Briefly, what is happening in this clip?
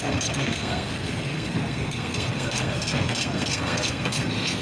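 Chicken karahi sizzling in a steel karahi while a metal ladle stirs and scrapes against the pan, giving quick, irregular clinks and scrapes over the steady sizzle.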